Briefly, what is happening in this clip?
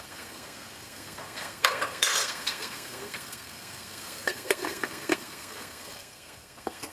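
Water boiling in an aluminium pot, with a metal ladle clicking and scraping against the pot and tray as pieces of pork-stuffed bitter gourd are slid into the water with splashes.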